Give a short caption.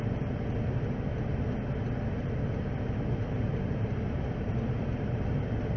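Steady low rumble heard from inside a car in a blizzard whiteout: wind blowing against the vehicle mixed with its running and road noise.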